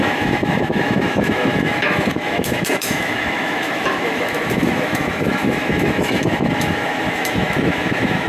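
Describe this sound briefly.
Small pot forge burning hard under forced air: a steady rush from an electric blower with a faint motor whine, over the dense crackle of the burning fuel and a few sharp snaps.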